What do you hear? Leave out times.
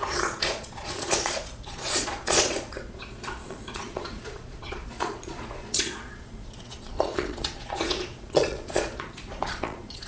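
Close-miked eating of a ripe peach: wet bites, sucking and chewing smacks, irregular and close together.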